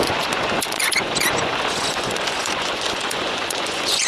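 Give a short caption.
Outdoor animal calls: many short, high chirps and whistles, rising and falling in pitch and overlapping one another.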